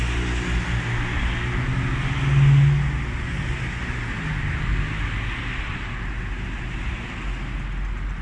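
Bumblebees buzzing at the flowers over a steady hum of town traffic; about two and a half seconds in, a bee passes close and its low buzz swells loud for under a second.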